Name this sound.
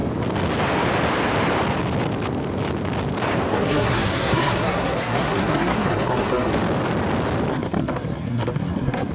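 wind noise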